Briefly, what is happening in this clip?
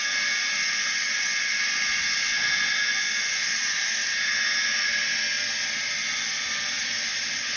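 Belt sander running with a steady high whine and hiss while a rosewood walking-stick handle is pressed against its abrasive belt.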